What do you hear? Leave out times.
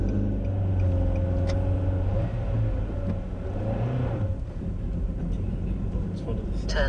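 Car engine and road noise heard from inside the cabin as the car pulls away from the kerb on a hill and drives along a residential street.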